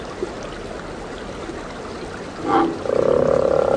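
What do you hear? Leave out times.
An animal's short, low calls repeated in loose groups of two or three.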